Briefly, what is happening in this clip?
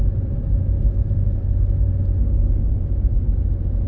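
Car's engine and tyre noise on the road, heard from inside the cabin while driving: a steady low rumble.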